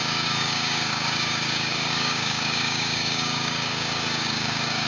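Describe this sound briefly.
Small gasoline engine of a towable hydraulic log splitter running steadily while firewood is split.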